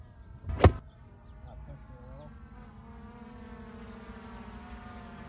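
A single sharp crack about a second in, then a steady buzzing motor hum with a whine that slowly grows louder.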